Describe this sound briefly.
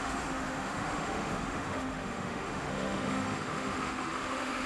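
Double-decker buses' diesel engines running as the buses pull away and drive past.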